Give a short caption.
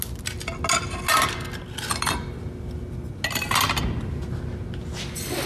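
Irregular clinks, knocks and scrapes of glass and kiln furniture being handled while a glass kiln is loaded.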